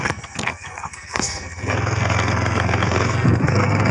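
Scattered clicks and knocks for the first two seconds or so, then a motorbike's engine running with a steady low hum and wind on the phone's microphone, getting louder near the end.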